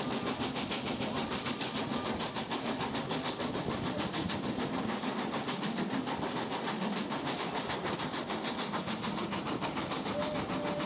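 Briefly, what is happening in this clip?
Steam-hauled passenger train running at speed, heard from an open carriage window: a steady rumble and rattle of carriage wheels on the rails with rushing air.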